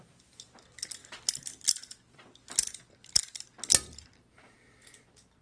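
A run of irregular, ratchety clicks and crackles from a small object being twisted and worked in the hands, the loudest about three and a half seconds in, dying away near the end.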